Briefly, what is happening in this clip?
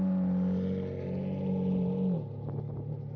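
Ferrari Enzo's V12 running through a full titanium aftermarket exhaust as the car pulls away at low speed, its pitch stepping up and down with the throttle.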